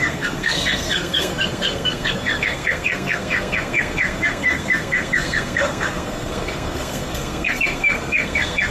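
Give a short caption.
Small pet parrots chirping.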